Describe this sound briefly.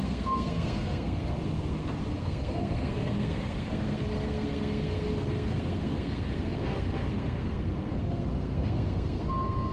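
Cat 930M wheel loader's C7.1 diesel engine running as the machine drives and turns.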